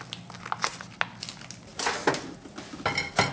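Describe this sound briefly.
Plastic lid film of an Ottogi instant cooked-rice bowl crinkling and crackling as a corner is peeled back to vent it.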